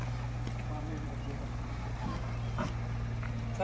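Small Tata CNG pickup truck's engine idling with a steady low drone, with faint voices over it.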